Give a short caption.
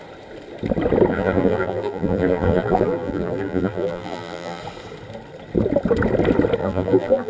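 Scuba diver's regulator breathing recorded underwater.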